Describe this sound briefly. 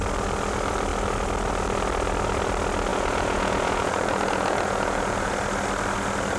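Helicopter in flight, heard on board: steady engine and rotor drone with a steady whine.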